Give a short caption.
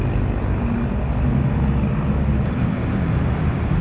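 Street traffic.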